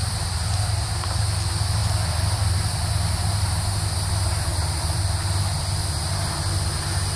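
Steady, high-pitched chorus of insects, such as crickets, running without a break over a steady low rumble.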